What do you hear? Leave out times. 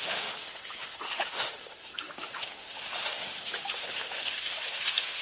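African elephants drinking at a waterhole: water trickling and splashing as their trunks draw it up and spill it.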